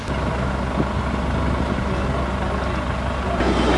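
A steady low rumble with people talking faintly behind it. Near the end the sound changes abruptly and a hiss comes in over the rumble.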